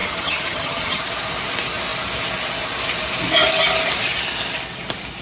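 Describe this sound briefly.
Beef sizzling as it fries in a stainless steel skillet, a steady frying hiss. Metal utensils click and tap against the pan and plate now and then.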